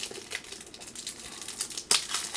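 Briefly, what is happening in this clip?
Plastic crinkling and rustling as a pack of 75-point card holders is handled, with three sharp clicks along the way.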